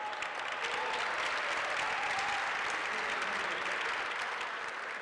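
An audience of diners applauding a live opera performance that has just ended, many hands clapping densely; the clapping dies away near the end.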